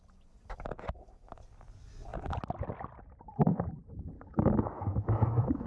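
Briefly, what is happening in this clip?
LG 18 kg top-load washing machine agitating.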